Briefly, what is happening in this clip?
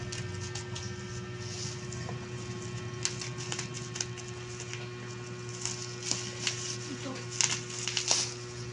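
Steady low electrical hum.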